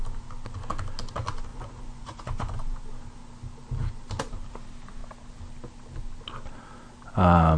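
Typing on a computer keyboard: a run of quick, uneven keystrokes over the first five seconds or so, then a short voiced sound near the end.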